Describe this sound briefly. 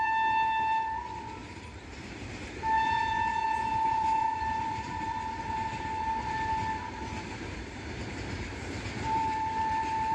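A WAG-9 electric locomotive's horn sounds one long, loud blast.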